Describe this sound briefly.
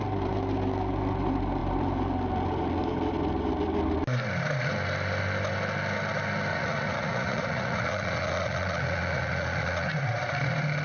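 Royal Enfield Himalayan's single-cylinder engine running while riding in traffic, with wind and road noise on the bike-mounted microphone.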